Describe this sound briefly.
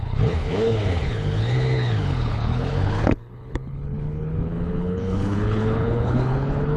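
2015 Yamaha FZ-09's 847 cc inline-three engine blipped up and down a few times at a standstill.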